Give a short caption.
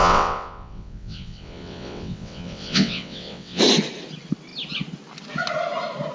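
Clicks and knocks of handling as charcoal in a ceramic kamado grill is lit with a long lighter.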